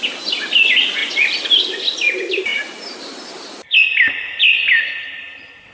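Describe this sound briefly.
Songbirds singing.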